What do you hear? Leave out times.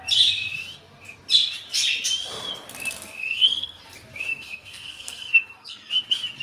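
Caged parakeets calling.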